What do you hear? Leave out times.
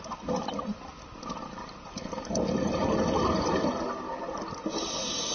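Scuba diver's regulator breathing underwater.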